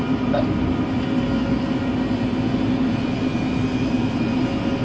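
Steady mechanical hum with one constant low tone inside a tower crane's operator cab. It does not change or stop.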